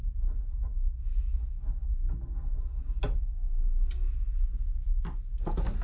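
Scattered metallic clicks and knocks from handling a Woden M130 bench vice, its handle bar sliding and dropping in the screw boss, with a brief faint ring after one knock. A steady low hum runs underneath.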